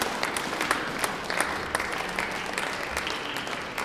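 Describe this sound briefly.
Audience applauding in a large concert hall.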